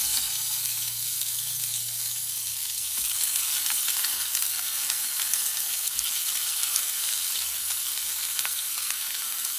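Raw chicken pieces hitting hot oil in a frying pan with dried red chillies and curry leaves, sizzling. The sizzle is loudest right at the start as the meat goes in, then settles into a steady frying hiss.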